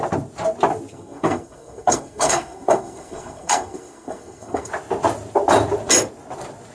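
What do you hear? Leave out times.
Footsteps on a steel grating walkway and stairs.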